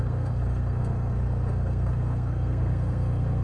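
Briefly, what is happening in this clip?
Kenworth semi-truck's diesel engine idling steadily, heard from inside the cab.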